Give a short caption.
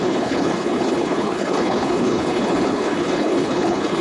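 Tatra T3SU tram running between stops, heard from inside the car, with a steady running noise of wheels and motors.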